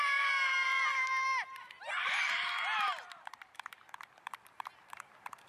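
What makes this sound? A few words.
cricket players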